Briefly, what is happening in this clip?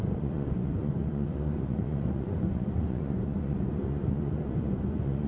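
Steady cabin noise inside a Boeing 737-500 in descent: its CFM56-3 jet engines and the rush of air over the fuselage, with a faint steady hum.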